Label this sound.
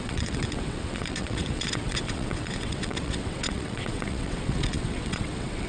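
clicks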